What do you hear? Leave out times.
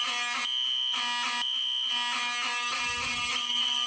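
Fire alarm horns sounding together on a system just activated from a pull station.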